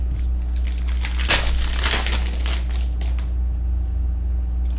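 Crinkling and tearing of a trading-card pack's wrapper as it is ripped open and crumpled by hand, a quick flurry of rustles loudest about one and a half to two and a half seconds in, then a few fainter crinkles.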